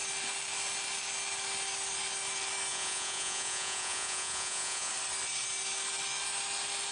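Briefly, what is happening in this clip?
Heavy-duty detachable-blade hair clipper (Oster) running with a steady hum, its number 1½ blade cutting hair against the grain up the back of the head.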